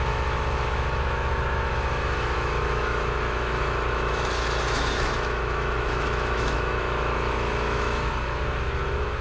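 Electric air compressor running with a steady hum and a pulsing low throb, kicked on by air being dumped from its tank. Short bursts of compressed air hiss out of the air hose about four and a half and six and a half seconds in.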